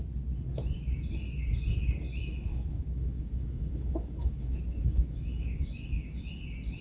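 Birds calling: two runs of short, high, repeated notes, one early and one after the middle, over a faint low outdoor rumble with a few light clicks.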